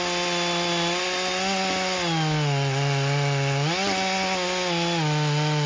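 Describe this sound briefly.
Large two-stroke chainsaw revving to full throttle and cutting into a big log, its pitch dipping and recovering as the chain is pressed into the wood.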